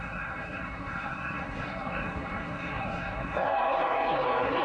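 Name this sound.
train horn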